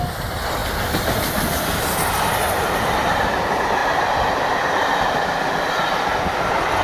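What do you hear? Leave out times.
LMS Princess Coronation Class steam locomotive 6233 Duchess of Sutherland and its coaches passing.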